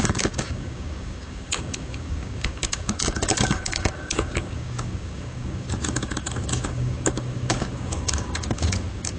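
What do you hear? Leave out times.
Typing on a computer keyboard: irregular quick runs of keystroke clicks with short pauses between them.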